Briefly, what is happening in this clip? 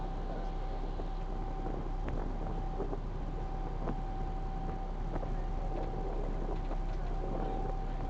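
Small river ferry's engine running steadily under way: a constant low hum with a steady whine over it, and occasional light clicks.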